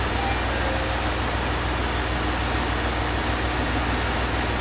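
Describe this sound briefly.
Echigo Tokimeki Railway diesel railcar running at a standstill at the platform, a steady low engine hum.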